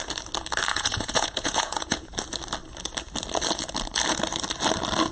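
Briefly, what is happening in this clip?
Foil wrapper of a Panini Prizm basketball retail pack crinkling and tearing as it is pulled open by hands in disposable plastic gloves. The crackling is quick and uneven.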